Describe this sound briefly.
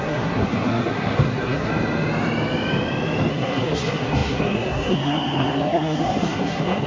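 JR West 223 series 1000 electric train pulling out.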